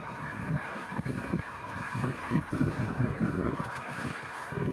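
Outrigger fishing boat's engine running steadily, with wind buffeting the microphone in uneven low gusts.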